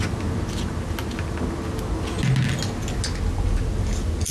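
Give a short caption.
Scattered small metallic clicks and clinks as the screws are taken out of a flow meter's lid and set down on a tabletop.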